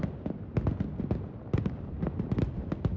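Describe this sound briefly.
Kerala vedikettu fireworks barrage.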